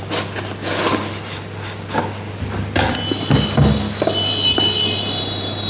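Cardboard phone box being handled: the printed outer sleeve slid off and the white inner box moved and set down, with soft scraping and a scatter of light taps and knocks, the firmest a little past the middle.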